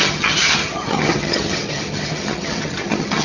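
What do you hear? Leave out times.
Wooden rolling pin rolling out paratha dough on a stainless steel counter: a steady rubbing, with a few sharp knocks.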